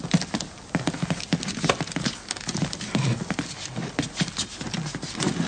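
Irregular knocks, scrapes and shuffling of chairs and feet as several people sit down.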